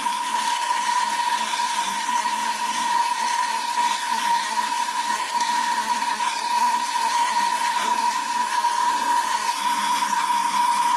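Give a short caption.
Straight grinder spinning an A-0004 Little Papa grinding file against the edge of a stainless steel plate: a loud, steady whine over a grinding hiss, wavering briefly in pitch a few times.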